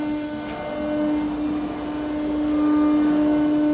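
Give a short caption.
4-axis CNC router running: the spindle motor gives a steady, loud whine, with fainter higher tones coming and going as the axis motors move the head.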